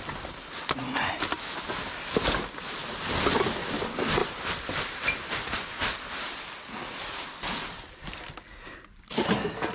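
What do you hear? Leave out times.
Plastic rubbish bags rustling and crinkling as gloved hands pull them about and rummage through a dumpster, with scattered knocks and clatter of containers, broken by a few short quieter pauses.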